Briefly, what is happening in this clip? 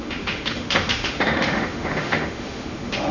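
Chalk tapping and scratching on a blackboard as words are written.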